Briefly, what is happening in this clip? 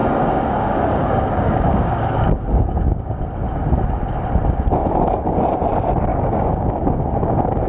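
Nissan GU Patrol's TD42 4.2-litre six-cylinder diesel engine and road noise while driving, heard from a camera mounted on the outside of the vehicle's front.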